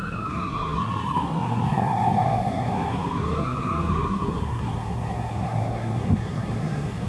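Fire engine siren wailing in slow rise-and-fall sweeps, fading out after the second fall as the engine moves away, over a steady low rumble of engine and traffic. A brief knock about six seconds in.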